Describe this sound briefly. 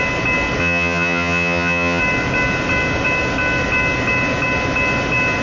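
A long Union Pacific coal train's loaded hopper cars rolling past: a steady rumble of wheels on rail, with several high-pitched tones held steady throughout.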